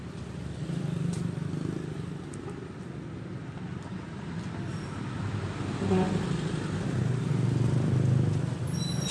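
Street traffic: the low rumble of passing motor vehicles, swelling about a second in and again in the last few seconds, with a short high squeal near the end.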